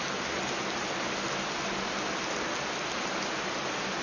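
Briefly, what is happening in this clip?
Heavy rain falling steadily, an even hiss of countless drops on surfaces.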